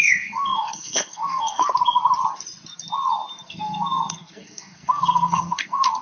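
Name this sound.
bird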